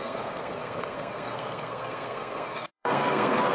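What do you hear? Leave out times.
BR Class 14 diesel-hydraulic shunting locomotive running as it moves slowly with a brake van.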